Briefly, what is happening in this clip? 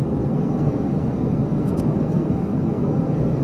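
Steady cabin noise inside an Airbus A319 on the ground, its jet engines running evenly with no change in power.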